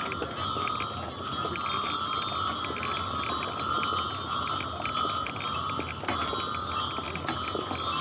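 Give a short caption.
Bells on a two-horse team's harness jingling steadily as the horses walk, pulling a wagon.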